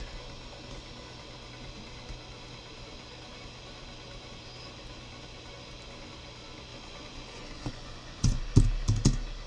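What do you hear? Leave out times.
Computer keyboard and mouse clicks over a faint steady low hum.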